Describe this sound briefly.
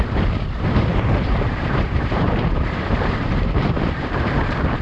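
Wind buffeting a camera microphone during a bicycle ride: a steady, loud rushing that wavers a little in level.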